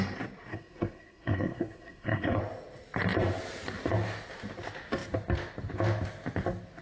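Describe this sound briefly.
Electric fan parts being handled: the plastic blade and chrome-plated wire guards knock and click irregularly.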